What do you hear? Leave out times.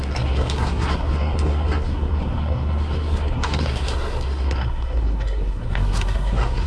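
Mitsubishi Pajero's engine running steadily as it drives a rough forest trail, with knocks and rattles from the body and suspension over bumps.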